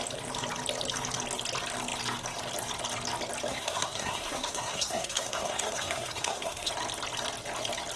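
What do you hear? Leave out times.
Steady rushing of running water, like a tap running into a sink.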